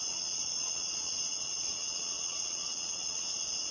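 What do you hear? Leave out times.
A steady night chorus of crickets and other insects, several high-pitched trills overlapping without a break.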